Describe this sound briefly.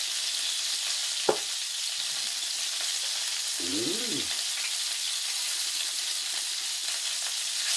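Pork offal (horumon) frying on a grill pan with a steady sizzle in its own fat.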